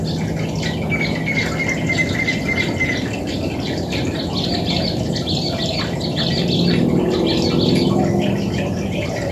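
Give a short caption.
Water bubbling out of the top of a sphere fountain and running down its surface in a steady patter of drips and trickles, with a faint bird chirp now and then.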